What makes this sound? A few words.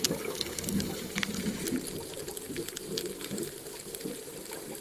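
scuba bubbles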